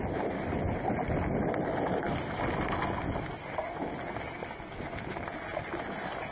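Mountain bike tyres rolling over a carpet of dry fallen leaves, a continuous rustling rumble with small rattles and clicks from the bike, mixed with wind buffeting the microphone. A little quieter from about halfway through.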